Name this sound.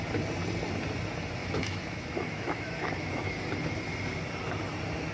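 background noise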